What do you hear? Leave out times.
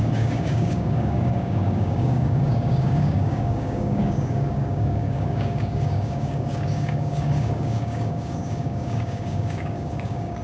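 Graphite pencil rubbing and scratching on paper as a drawing is shaded.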